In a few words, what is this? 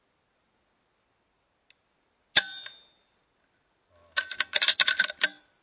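air rifle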